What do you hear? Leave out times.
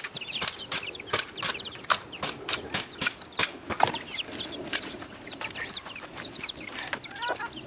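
Chickens clucking and peeping.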